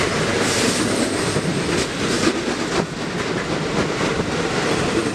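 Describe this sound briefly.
A train running past close by, its wheels clacking steadily over the rail joints.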